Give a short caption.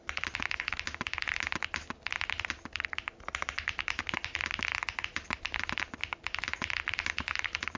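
Fast, continuous typing on a QwertyKeys QK100 gasket-mount mechanical keyboard fitted with lubed and filmed Punkshoo x Gateron Root Beer Float switches on a POM plate: a rapid, dense run of keystroke clacks, broken by a few brief pauses.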